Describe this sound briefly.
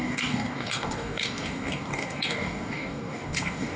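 Close-up chewing of chocolate cake with a hard white decorated topping: soft, wet mouth sounds with scattered small clicks and crunches.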